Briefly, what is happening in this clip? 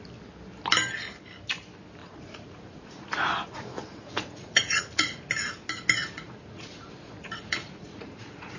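Table knife and fork clinking, tapping and scraping against a plate while meatballs are cut up, in irregular sharp clicks with a few quick runs of taps.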